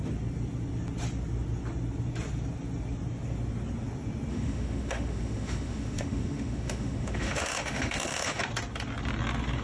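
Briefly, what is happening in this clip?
Coin-operated spiral gumball machine in use.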